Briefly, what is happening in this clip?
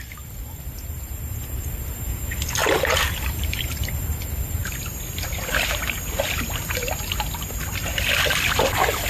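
Hands sloshing and splashing in river water, as when washing something at the bank, in irregular bursts. It is followed later by a couple of sharp single clicks.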